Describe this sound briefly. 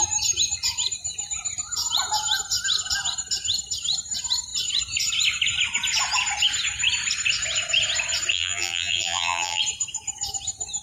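Many small birds chirping and calling.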